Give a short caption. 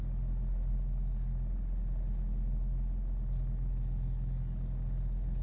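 Boat engine running steadily with an even low drone.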